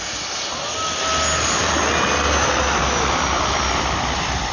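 Seaplane coming in to land on the water. Its engine noise swells to a peak about two seconds in, with a thin high whine that slowly falls in pitch.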